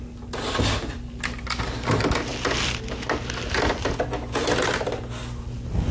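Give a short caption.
Hands handling and repositioning plastic Transformers action figures on a hard display floor: irregular light clicks, small plastic knocks and rustles, over a steady low hum.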